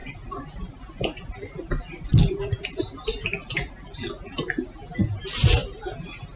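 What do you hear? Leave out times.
Close-up mukbang-style eating of fast food: irregular clicks, smacks and small crunches of chewing, with a few louder knocks from a glass and food being handled on the table.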